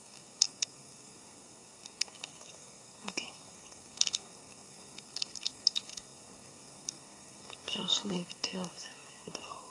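Small plastic model-kit parts handled between fingers, giving scattered sharp clicks and light scratching as a part is worked toward its hole. A short muttered word comes near the end.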